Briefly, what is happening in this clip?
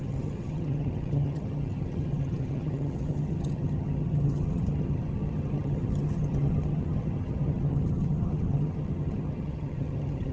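Car cabin noise while driving: a steady low engine and road rumble, with a faint whine that slides up and down in pitch a few times as the car's speed changes.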